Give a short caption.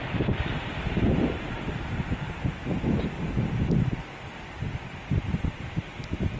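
A double-deck TGV test train passing on a high-speed line.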